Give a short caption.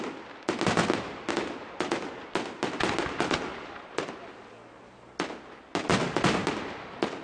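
Aerial firework shells bursting in rapid salvos: sharp bangs in clusters of two to five, each trailing off.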